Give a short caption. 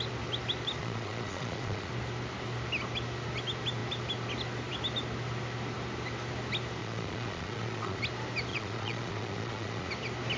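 Two bantam chicks peeping.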